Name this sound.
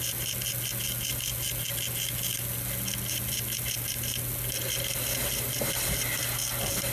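caterpillar chewing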